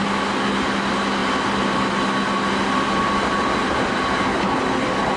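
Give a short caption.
Running noise inside a JR East 209-500 series GTO-inverter electric train's motor car at a steady speed. A dense rumble of wheels on rail carries several steady hum and whine tones that hold their pitch without rising or falling.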